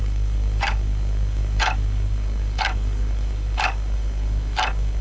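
Clock ticking steadily once a second, five ticks, over a continuous low electrical hum.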